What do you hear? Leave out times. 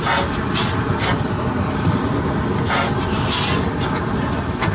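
1895 Hornsby-Akroyd single-cylinder paraffin engine turning slowly.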